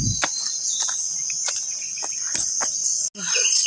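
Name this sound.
insects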